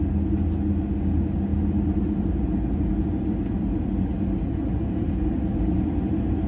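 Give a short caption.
Steady cabin drone of an Airbus A320-family airliner on approach, engines and airflow heard from a window seat.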